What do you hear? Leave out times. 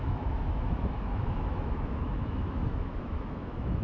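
Road traffic on a city street: cars passing with a steady tyre and engine rumble.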